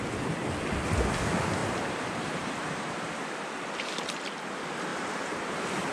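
Shallow surf washing over a sandy beach: a steady hiss of breaking waves, with wind rumbling on the microphone that swells briefly about half a second in.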